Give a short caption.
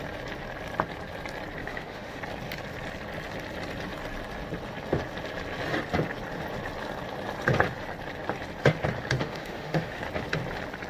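Wooden spoon stirring sautéed squash and peppers in a stainless steel pot, knocking and scraping against the pot at irregular intervals, over a steady hiss of the vegetables simmering.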